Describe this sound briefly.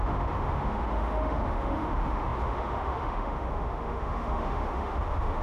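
Steady low rumble of outdoor background noise with a faint hum that comes and goes.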